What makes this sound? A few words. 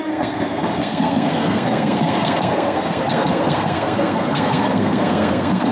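train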